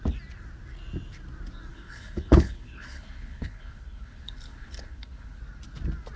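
Hard knocks and clunks as the plastic electrode pack of a Lectrasan marine toilet treatment unit is lifted out and handled. The loudest knock comes about two and a half seconds in, with a few lighter ones scattered around it.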